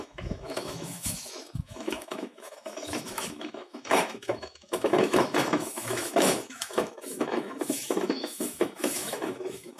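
Hands pressing and rubbing the plastic front cover of a Honda Vario scooter, with scattered clicks and rubbing of plastic on plastic. Two sharper knocks come in the middle.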